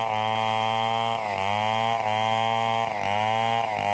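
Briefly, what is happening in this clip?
Stihl chainsaw ripping lengthwise along a dry, very hard rambutan log. The engine runs loaded.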